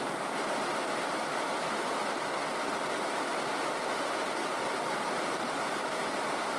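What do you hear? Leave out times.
Stream water rushing steadily, an even unbroken wash of sound.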